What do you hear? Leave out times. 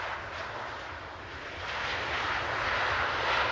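A fixed-wing aircraft passing by.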